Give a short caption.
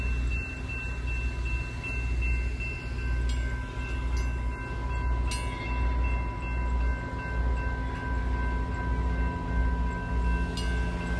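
Railroad crossing warning bell ringing steadily while the signals flash, over a low, unevenly pulsing rumble.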